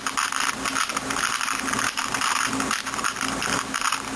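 A 2x2 Rubik's cube being turned quickly by hand through a sequence of moves, its plastic pieces clicking and rattling in rapid, irregular succession.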